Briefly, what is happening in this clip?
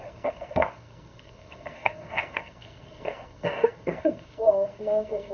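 A child's voice speaking softly in short, indistinct snatches, with a few brief, sharp noises in between.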